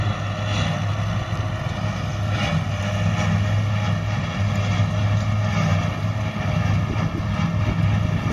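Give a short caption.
Claas Jaguar 870 self-propelled forage harvester running under load as it chops grass for silage and blows it into a trailer, with a John Deere tractor running alongside; a steady engine drone that grows louder as the machines come closer.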